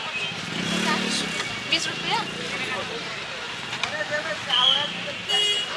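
Busy street ambience: voices talking nearby over the low hum of passing vehicles. A short, high horn toot sounds near the end.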